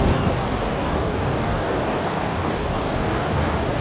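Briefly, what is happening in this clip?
Mountain stream rushing over rocks and small cascades.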